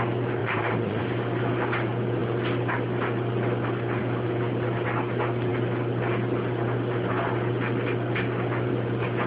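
Steady low hum with scattered faint, irregular clicks and ticks.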